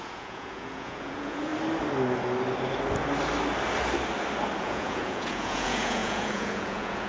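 Road traffic: cars driving past with a steady rush of engine and tyre noise, swelling about one and a half seconds in and again near the end.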